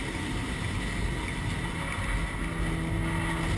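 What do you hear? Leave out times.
Race car engine heard from inside its stripped, roll-caged cabin at speed.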